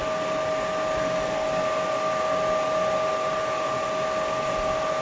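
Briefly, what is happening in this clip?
Graphics-card fans of a running multi-GPU mining rig, spinning at about 80–90% with a steady whine.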